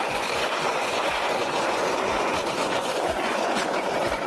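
Skateboard wheels rolling fast on asphalt: a steady rumble with short low thumps, often two close together, as the wheels cross cracks in the road.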